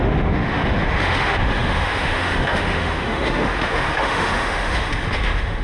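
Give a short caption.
Class 141 Pacer railbus passing close by: the low rumble of its engine and the clatter of its four-wheeled underframe, with irregular sharp knocks from the wheels over the rail joints.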